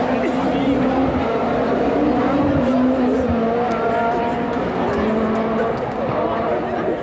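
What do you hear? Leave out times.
Super 1600 rallycross cars' small four-cylinder engines revving hard, the pitch rising and dropping repeatedly with gear changes and lifts as the cars race past.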